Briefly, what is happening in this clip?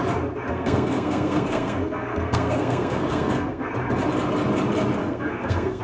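Cutting plotter running: its carriage motors whirr in short runs, stopping and changing direction, as its blade cuts a family-crest design into a stencil sheet.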